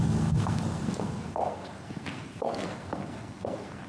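Footsteps on a hard floor walking away, about one step a second, growing fainter.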